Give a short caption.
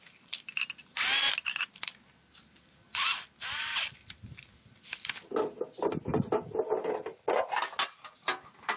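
Bosch cordless drill fitted with a hole saw, run in a few short bursts, with clicks and knocks from handling a metal cookie tin in between.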